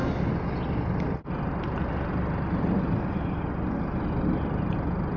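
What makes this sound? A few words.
street noise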